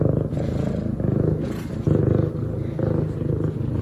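F2 Savannah cat purring continuously, a contented purr that swells and eases about once a second.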